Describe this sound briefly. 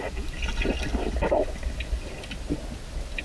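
Underwater sound picked up by a submerged camera.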